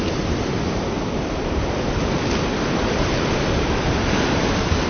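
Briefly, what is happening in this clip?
Surf washing in and out over the sand in a steady rushing noise, with wind buffeting the microphone and adding a low rumble.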